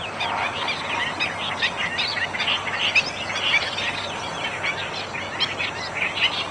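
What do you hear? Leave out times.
A dense chorus of many small birds chirping and calling at once: overlapping short, high, quickly changing notes with no pause.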